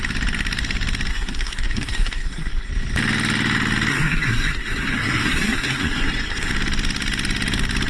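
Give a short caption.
A two-wheel walking tractor's single-cylinder diesel engine runs loud and steady while it pulls a trailer loaded with rice sacks through mud.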